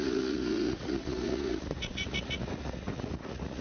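Honda motorcycle engine running at a steady cruise over road and traffic noise, its drone breaking off about two seconds in. Then come four quick high-pitched beeps in a row.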